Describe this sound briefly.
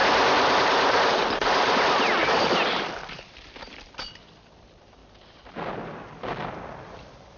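Automatic gunfire in a war-film soundtrack: a few single shots.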